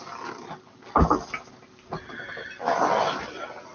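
A single short, sharp knock about a second in, then a softer breathy noise near the end, over a faint steady hum.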